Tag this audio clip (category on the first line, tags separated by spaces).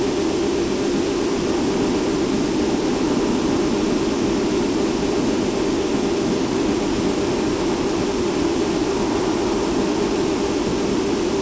Soundscapes > Nature
artistic-intervention weather-data phenological-recording field-recording alice-holt-forest sound-installation data-to-sound natural-soundscape modified-soundscape raspberry-pi soundscape Dendrophone nature